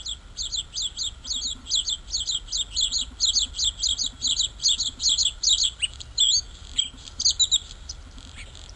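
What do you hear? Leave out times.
Male bluethroat singing: long phrases built of fast runs of repeated high, ringing notes.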